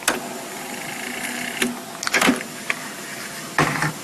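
Marantz SD8020 cassette deck transport being stopped, rewound and put into play: a click, a faint whir of the tape rewinding, a loud cluster of mechanism clicks as it stops about two and a half seconds in, then another clunk near the end as it goes into play.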